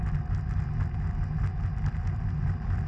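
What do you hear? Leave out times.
A road vehicle driving at a steady speed: a continuous low rumble of engine and road noise.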